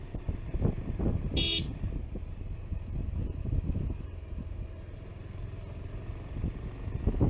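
Wind buffeting the microphone of a moving Bajaj Pulsar 150 motorcycle, with a low rumble from the ride, and one short horn toot about one and a half seconds in.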